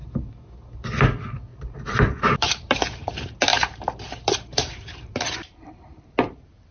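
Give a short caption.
Kitchen knife cutting a cucumber into irregular chunks on a wooden cutting board, with clinks of a spoon and bowl: a run of irregular knocks and short scrapes.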